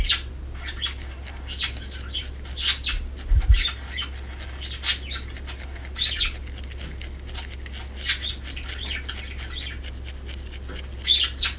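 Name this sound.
felting needle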